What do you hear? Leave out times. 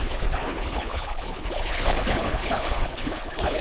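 Water splashing and sloshing as a person lunges and wades through shallow water with a bamboo polo fish trap.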